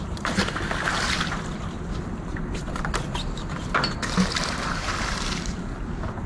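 Wind rumbling on the microphone, with two sharp knocks about four seconds in and then a splash as a fishing magnet on a rope lands in the river.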